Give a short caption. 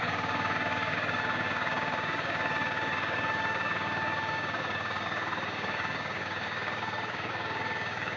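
Single-cylinder diesel engine of a walking tractor (power tiller) running steadily under load as it drags a leveling board through a flooded paddy.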